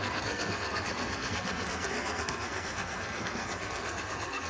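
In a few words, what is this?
model locomotive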